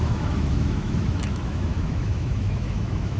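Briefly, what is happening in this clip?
Steady low rumble of road traffic, with a couple of faint clicks late on.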